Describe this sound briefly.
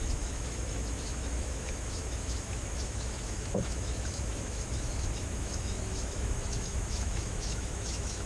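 Wind buffeting the microphone as a steady low rumble, over a faint high steady hiss with many scattered small ticks.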